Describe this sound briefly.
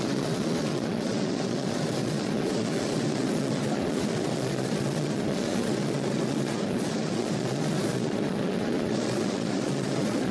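Automatic marble spray-painting machine running: a steady, loud mechanical noise with a low hum underneath.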